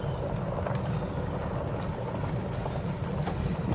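Golf cart driving along: a steady low rumble with a few light clicks and rattles.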